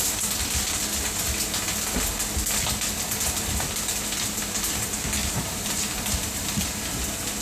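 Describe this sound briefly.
Food frying in a pan on the stove: a faint steady sizzle with scattered small crackles.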